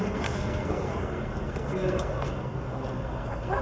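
Steady background hubbub of a busy metro station ticket booth, with faint voices and a few light clicks.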